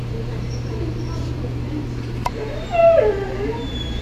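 A house cat meowing once, about three seconds in: a single drawn-out call that falls in pitch and then levels off. A short sharp click comes just before it.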